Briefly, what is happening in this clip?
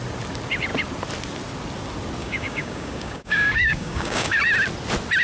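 Eurasian curlew calling repeatedly over a marsh.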